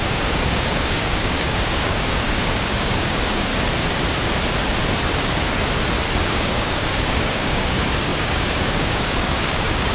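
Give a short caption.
Steady, loud static hiss spread evenly from low to high pitches, unchanging throughout, with no other sound in it.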